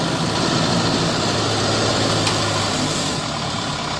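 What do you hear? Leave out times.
A small tracked crawler carrier's engine running steadily as the machine crawls along on its tracks.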